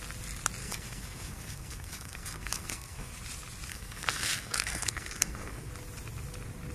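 Plastic bag of rolled oats crinkling as it is handled and the oats are poured into a steel cooking pot, with a denser burst of crinkling and pouring about halfway through. A steady low rumble runs underneath.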